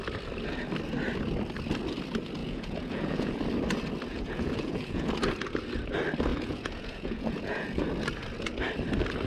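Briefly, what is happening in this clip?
Mountain bike riding fast down a rooty dirt trail: a continuous rush of tyres on dirt, with constant rattling and clicking of the bike over roots and bumps.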